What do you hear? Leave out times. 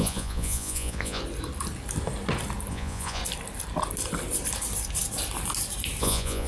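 A poodle licking paste from a squeeze sachet held to its mouth: faint, irregular wet licks and lip smacks.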